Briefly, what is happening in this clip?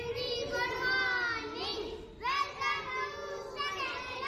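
A young schoolgirl singing into a handheld microphone in a high voice, in phrases with long held notes and brief breaths between them.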